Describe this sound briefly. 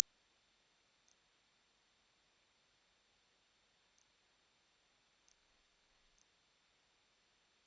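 Pure 7213 Hz sine-wave test tone, a single high-pitched steady tone held at constant level.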